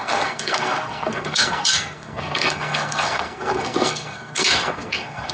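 Scissors snipping through the mesh backing of a mosaic tile sheet, with sharp snips and clacks, two close together about one and a half seconds in and another near the end.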